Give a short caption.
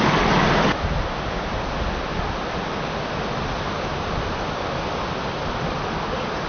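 Small mountain stream rushing and splashing over rocks.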